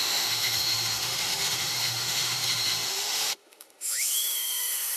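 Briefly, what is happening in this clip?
Corded angle grinder cutting through a seized, rusted suspension bolt that would not undo. It runs in two long stretches.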